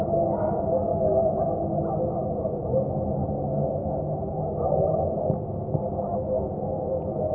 Record by: Alexandros Hadjitimotheou